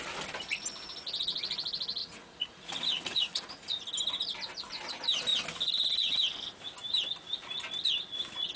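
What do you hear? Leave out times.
Caged canaries and finches singing continuously: a dense chorus of chirps and rolling trills of rapidly repeated notes, with a few sharp clicks here and there.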